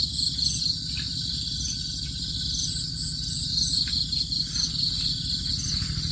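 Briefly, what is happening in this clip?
Steady high-pitched chorus of insects such as crickets or cicadas, rapidly pulsing, over a low steady background hum.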